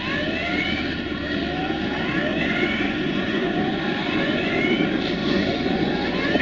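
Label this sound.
diesel locomotive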